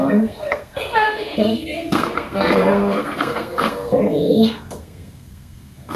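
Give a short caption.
A child talking indistinctly.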